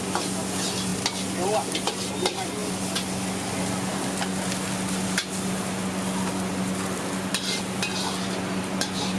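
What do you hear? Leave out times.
Rice for Yang Zhou fried rice stir-frying in a hot wok: steady sizzling, with the metal wok ladle repeatedly scraping and clinking against the wok.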